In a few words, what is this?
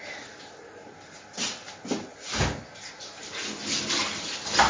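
water tap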